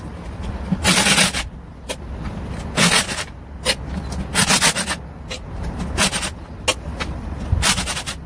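Cordless power driver with a long socket extension spinning oil pan bolts on a Subaru boxer engine, in five short bursts about a second and a half apart, with small clicks between them.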